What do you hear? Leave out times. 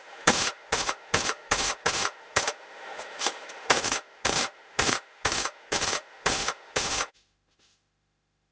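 MIG welder laying short stitch welds on the steel tube door frame.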